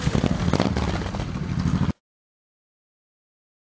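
A low rumble with scattered clicks and knocks, which cuts off abruptly to dead silence about halfway through.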